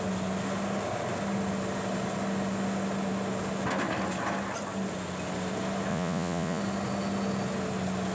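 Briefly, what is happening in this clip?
CAT 330B hydraulic excavator's diesel engine running steadily under load with a held hum, as its demolition grapple tears at a brick and block wall.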